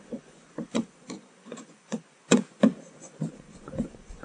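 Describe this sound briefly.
Screwdriver driving a screw into a 3D-printed plastic fan duct on a printer hotend, with irregular small clicks and scraping as the printed parts are handled and fitted.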